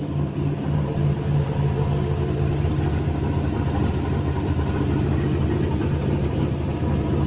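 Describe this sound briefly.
Turbocharged engine idling steadily under the hood, giving off the unusual noise that appeared after a boost spike, which the owner suspects points to overboost damage.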